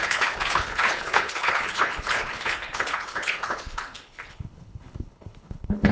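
A small audience applauding, dying away about four seconds in; a brief pitched sound follows near the end.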